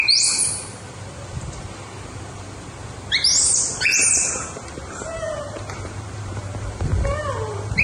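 Baby macaque crying in short, very high-pitched squeals: one at the start, two in quick succession about three seconds in, and one more near the end, with fainter, lower whimpering glides in between.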